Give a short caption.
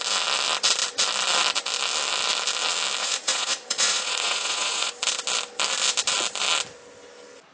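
MIG welder arc crackling and sizzling as it lays a continuous seam weld along steel plate. There are two runs.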